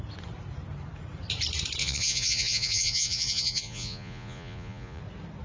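Caged budgerigars and lovebirds chattering: a dense, high, rapid chirping that starts about a second in and stops about two seconds later.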